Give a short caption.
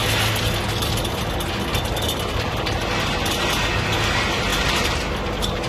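Nut-processing machinery running steadily, including a stainless-steel inclined chain-plate conveyor lifting almonds, with a constant low motor hum under the mechanical noise.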